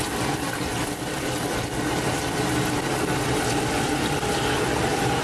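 Bhatura deep-frying in a large kadai of hot oil, the oil sizzling steadily, over a constant low mechanical hum.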